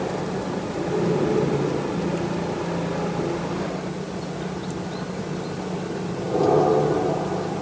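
Low steady drone with groan-like swells of higher tones that rise and fade every few seconds: the so-called 'hum of the Earth', an unexplained rumble that the recordist could not trace to any source.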